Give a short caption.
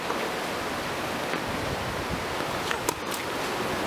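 Tennis ball being struck by rackets in a baseline rally.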